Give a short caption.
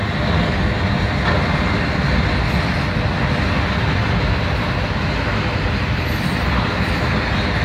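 Union Pacific freight train of autorack cars rolling past close by: a steady, unbroken noise of steel wheels running on the rails.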